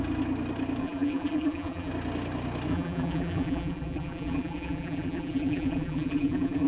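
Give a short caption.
Tractor engine running steadily while the tractor drives with a log on its front pallet forks, heard from the driver's seat.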